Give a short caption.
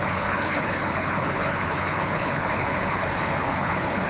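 Marksan K-BOS MS1200 combine harvester running steadily while it cuts rice: an even engine drone mixed with the noise of the harvesting machinery.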